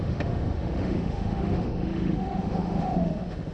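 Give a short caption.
Dirt bike engine running while riding, its revs changing as it goes.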